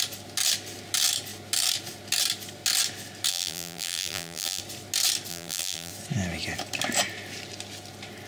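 Hand ratchet wrench with a socket turning a bolt under the engine: a quick run of pawl clicks on each back-swing of the handle, about every half second, stopping about five and a half seconds in.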